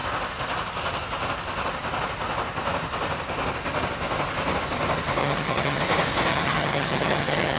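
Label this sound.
steam train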